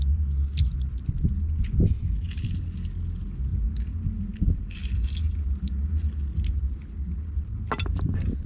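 Lemon halves squeezed by hand over a plate of raw seafood: faint squishing, dripping and small clicks, with a sharper crackle about seven and a half seconds in, over a steady low rumble.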